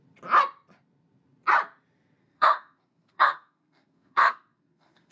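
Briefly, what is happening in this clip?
Small white fluffy dog growling low while play-fighting.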